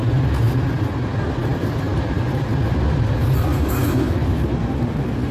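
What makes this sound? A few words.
subway train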